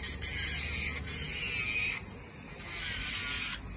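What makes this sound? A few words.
nail drill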